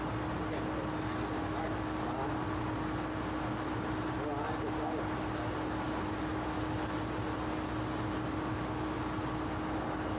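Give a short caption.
Steady outdoor background noise with a constant low electrical-sounding hum.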